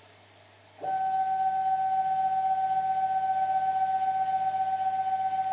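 Homemade CNC router starting up with a sudden, steady high-pitched motor whine after a faint hum, the whine holding one pitch once it starts.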